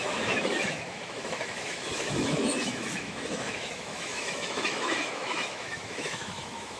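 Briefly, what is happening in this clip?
Express train's LHB passenger coaches passing close at high speed.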